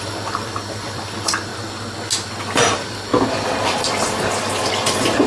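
Kitchen utensils clinking against pots of brown stew cow foot on a gas stove: a few sharp clinks, the loudest about two and a half seconds in, with a soft steady watery sound of the stew simmering from about halfway through.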